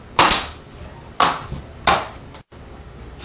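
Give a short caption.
Magnetic wooden blocks snapping together and onto a steel sheet: a long irregular run of sharp wooden clacks, some in quick pairs or threes.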